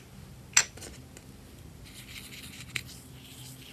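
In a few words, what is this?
scraping spatula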